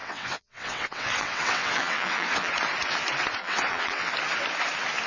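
Large audience applauding: a few claps at first, swelling within about a second and a half into steady applause.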